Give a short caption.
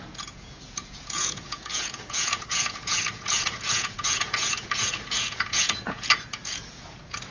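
Hand socket ratchet clicking stroke after stroke as the clutch pulley's center bolt is run into the pump shaft.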